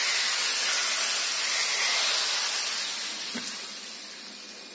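Hot tadka (spiced tempering oil) meeting the liquid kadhi, a loud sizzling hiss that fades away over the last couple of seconds.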